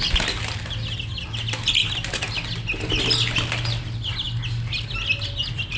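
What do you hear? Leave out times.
A flock of chickens: continuous high cheeping and clucking from many birds.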